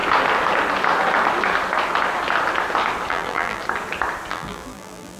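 Audience applause dying away, thinning out to scattered single claps and fading out about five seconds in.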